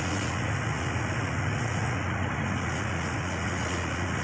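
Steady low hum with an even hiss of background room noise; the knife slicing the soft banana makes no distinct strokes above it.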